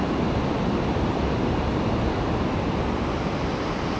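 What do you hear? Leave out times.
Ocean surf breaking on a sandy beach: a steady rushing noise.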